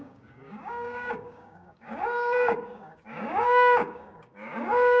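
Cattle mooing: four short calls about a second apart, each on the same high pitch, held briefly and dropping away at the end.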